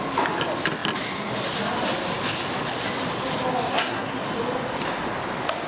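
Food-stall market ambience: a steady hiss of background noise with indistinct voices and scattered clinks and knocks.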